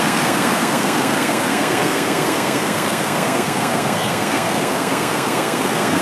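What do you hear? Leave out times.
Steady rush of running stream water, an even hiss with no breaks.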